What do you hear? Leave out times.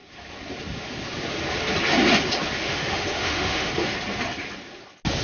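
Outdoor background noise, an even hiss with no clear source.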